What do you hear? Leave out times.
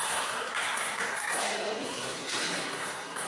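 Table tennis rally: the ball clicking sharply off bats and table at irregular intervals, with sports shoes squeaking briefly on the hall floor as the players move.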